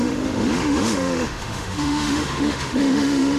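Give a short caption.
Enduro motorcycle engine running as the bike is ridden, its pitch rising and falling over and over as the throttle is opened and closed.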